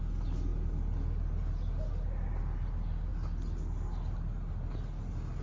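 Workshop ambience: a steady low machine hum, with faint, scattered bird chirps over it.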